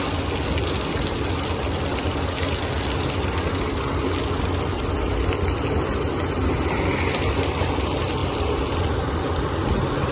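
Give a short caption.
Heavy diesel machinery running steadily, with two short sharp knocks.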